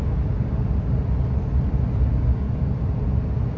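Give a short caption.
Steady low rumble of a car driving along a road, heard from inside the cabin: engine and tyre noise at an even cruising pace.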